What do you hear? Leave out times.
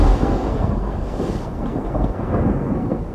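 A long roll of thunder over rain, a storm effect.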